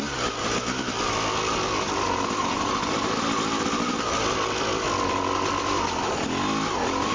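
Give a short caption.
Yamaha YZ250 single-cylinder two-stroke dirt bike engine running under throttle on a trail ride, its pitch rising and falling as the rider opens and closes the throttle.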